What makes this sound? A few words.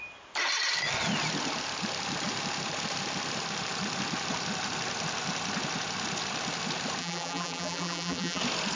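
outboard motor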